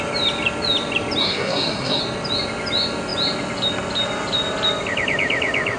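Birds chirping: a string of short downslurred chirps, about three a second, then a fast trill of about ten quick notes near the end.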